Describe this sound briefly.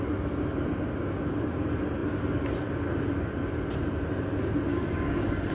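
Steady low mechanical hum and rumble.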